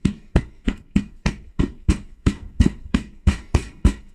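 A hand pounding down on a black 3D-printed slewring ring, about three sharp knocks a second, to force tight bearing pieces into it as a press fit.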